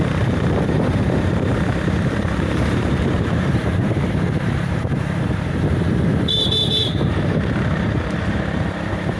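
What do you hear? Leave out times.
Riding on a motorcycle.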